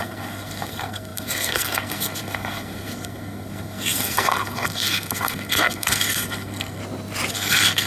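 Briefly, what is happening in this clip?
Paper pages and card tags of a handmade junk journal being handled and turned: scattered rustling, crinkling and light taps.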